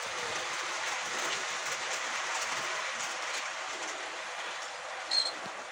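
Model railway train running past close by on the track, its wheels and motor making a steady rattling whirr, with a brief high squeak near the end.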